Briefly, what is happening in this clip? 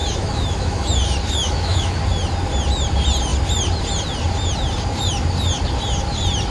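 Scaly-breasted munias calling.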